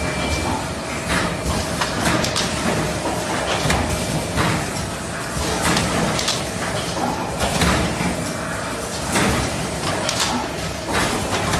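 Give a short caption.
Automatic cup fill-and-seal machine running.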